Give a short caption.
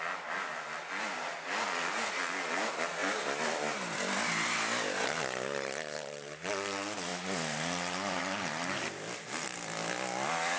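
Honda dirt bike engine revving up and dropping back again and again as the rider accelerates and shifts through the gears.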